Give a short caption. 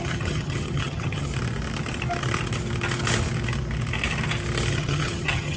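Wire shopping cart being pushed along a store aisle: a steady low rumble of its wheels rolling on the hard floor, with scattered small clicks and rattles from the cart.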